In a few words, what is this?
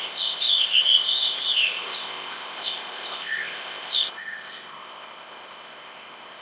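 birds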